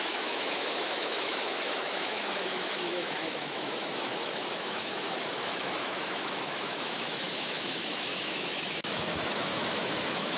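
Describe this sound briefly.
Steady rush and hiss of a waterfall cascading down rock ledges.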